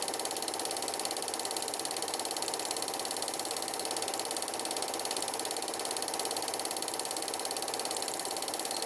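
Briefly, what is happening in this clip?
Cine film projector running: a steady mechanical whirr with a fast, even clatter from the film advance that never changes pace.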